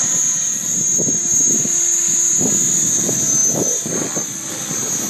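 Align T-Rex 550E electric RC helicopter in flight: the motor and geared drive give a steady high whine over the whir of the rotor blades. The sound swells and eases as it manoeuvres.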